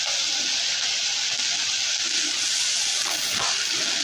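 Shredded cabbage sizzling in oil in an aluminium kadai, a steady frying hiss, with a couple of light clicks from the steel spoon stirring it near the end.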